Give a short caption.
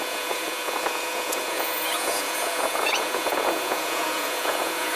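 Graphite pencil scratching on paper in short, irregular strokes during portrait sketching.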